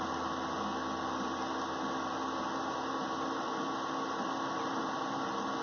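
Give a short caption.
Low steady hum with a few faint steady tones and no events, from a desktop PC running under a full 16-thread CPU rendering load.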